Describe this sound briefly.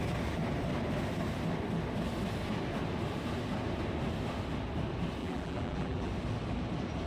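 Train of old passenger coaches rolling slowly along the track, the wheels clacking over rail joints.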